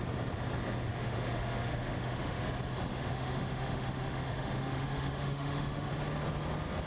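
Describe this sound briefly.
BMW K1300R's inline-four engine running steadily at road speed, heard from on the bike, with wind rushing over the microphone.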